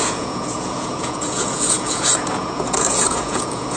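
Paper and card being handled on a tabletop: a folded paper strip slid and pressed against a mat board's bevelled edge, giving soft rustling and rubbing with a few brief scrapes.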